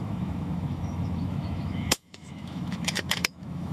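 A single shot from an FX Crown .22 PCP air rifle about two seconds in, a short sharp crack, with a quick run of about four sharp knocks a second later.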